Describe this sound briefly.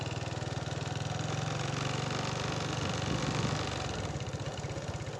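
Small vehicle engine running steadily at low speed, with a fine even pulse and some road noise.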